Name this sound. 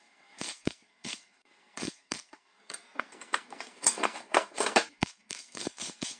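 power tool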